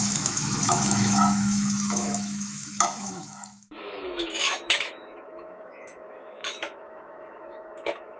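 Papad frying in hot oil in a pan: a loud, dense sizzle that stops abruptly about three and a half seconds in. It is followed by quieter scattered clicks and rustles.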